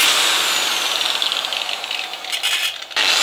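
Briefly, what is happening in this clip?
Angle grinder grinding steel in several separate runs.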